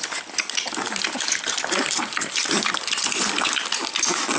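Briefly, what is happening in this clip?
Staffordshire Bull Terrier puppies suckling from their mother: a dense, irregular run of quick wet clicks and smacks from nursing mouths.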